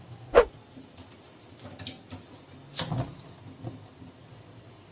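Two sharp clicks about two and a half seconds apart, with a few fainter ticks between them, from a hand working the control knob of a lit gas stove burner.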